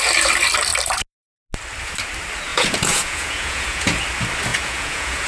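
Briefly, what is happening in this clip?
Stone pestle crushing and grinding shallots, garlic and red chillies in a stone mortar.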